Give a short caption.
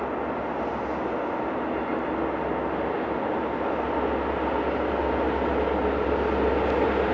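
Union Pacific freight train passing.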